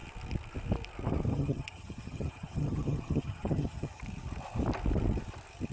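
OPEN U.P. gravel bike rolling over a rutted dirt trail: tyres rumbling with irregular bumps and jolts, plus a few sharp knocks.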